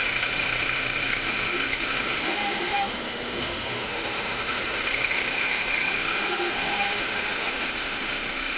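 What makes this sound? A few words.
bandsaw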